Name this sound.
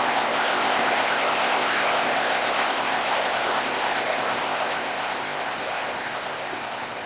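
boat wake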